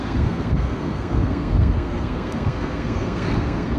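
Steady low rumble of distant city noise, without clear separate events.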